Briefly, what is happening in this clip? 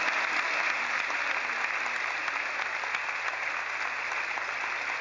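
Audience applause.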